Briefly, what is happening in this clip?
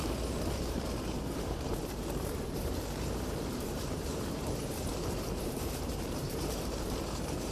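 NSU Kettenkrad half-track driving steadily over a dirt track, heard from on board: its Opel four-cylinder engine running and its tracks running, under a heavy low rumble.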